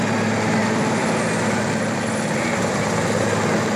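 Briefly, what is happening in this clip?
Large helicopter flying low overhead: loud, steady rotor and engine noise with a low hum running underneath.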